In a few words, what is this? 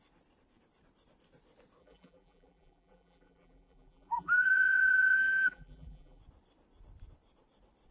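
whistle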